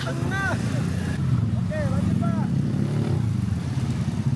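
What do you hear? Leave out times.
Busy road traffic at close range: a steady low drone of motor scooter and car engines passing by, with people's voices talking over it.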